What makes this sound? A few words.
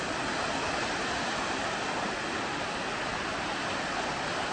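ocean waves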